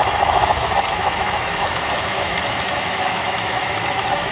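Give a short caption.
Model steam locomotive pulling a freight train of flatcars and hoppers past, with a steady rumble of wheels on the track and the running motor.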